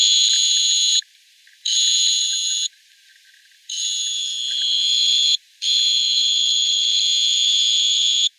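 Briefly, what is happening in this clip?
Two-spotted tree cricket (Neoxabea punctata) singing.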